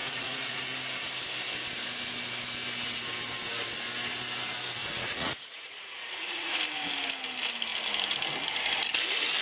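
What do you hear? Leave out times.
Angle grinder with a cut-off wheel cutting through steel flat bar, a steady high whine with a harsh grinding rasp, while an intake flange is cut out of the bar.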